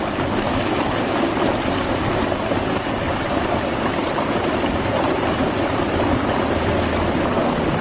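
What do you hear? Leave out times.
Water gushing from a pump's discharge pipe into a concrete channel.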